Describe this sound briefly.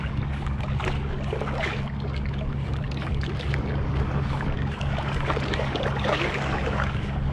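Small waves lapping and trickling against the rocks at the water's edge, over a steady low hum.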